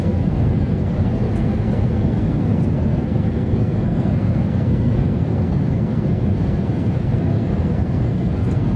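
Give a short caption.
Jet airliner cabin noise in flight: a steady, loud, low rumble of engines and rushing air heard at a window seat.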